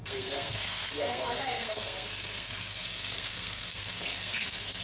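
Marinated potato skewers sizzling in hot oil in a frying pan, the sizzle starting suddenly a moment in and then holding steady.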